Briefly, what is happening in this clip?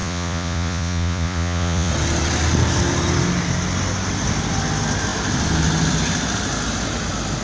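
Road traffic.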